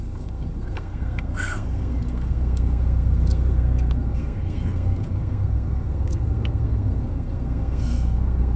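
Low steady rumble of a car heard from inside its cabin, growing a little louder about two and a half seconds in, with a few faint rustles.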